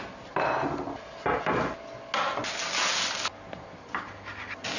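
Kitchen handling sounds: a cupboard door and crockery clattering, then a knife cutting cherry tomatoes on a wooden chopping board. It comes as a string of separate knocks and clatters, with a longer scraping rustle about halfway through.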